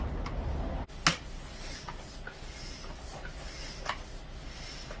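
Hands rubbing and handling an inflated bicycle inner tube while checking it for a puncture. There is a sharp click just after a second in and a softer one near four seconds. A low rumble cuts off suddenly about a second in.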